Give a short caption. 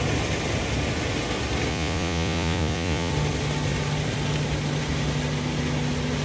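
Claas Trion 740 combine harvester running while harvesting corn: a steady mechanical rush of engine, threshing and header.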